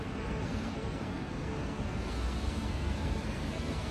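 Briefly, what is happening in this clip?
City street ambience: a steady wash of traffic noise with a strong low rumble.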